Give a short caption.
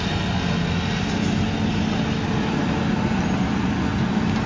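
Heavy earthmoving machinery with its diesel engine running steadily.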